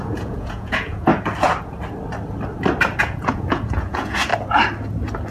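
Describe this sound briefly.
A man's running footsteps on concrete, irregular sharp steps, scuffs and quick stops, with hard panting breaths from the sprint.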